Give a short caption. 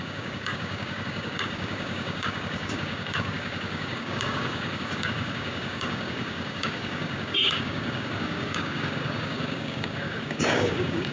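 Motorcycle in stop-and-go traffic: a low steady hum of idling engines.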